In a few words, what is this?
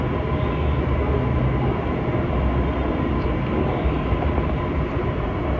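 background noise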